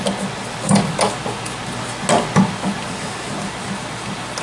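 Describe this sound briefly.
Flat-blade screwdriver turning the centre screw of a plastic outlet cover plate: a run of faint, irregular clicks and ticks from the blade in the screw slot and the plate seating against the outlet.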